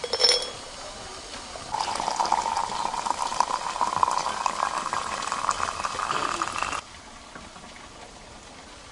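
A few light clinks, then water pouring in a thin stream into a porcelain teapot of tea leaves for about five seconds, the pitch creeping up slightly as the pot fills, stopping suddenly.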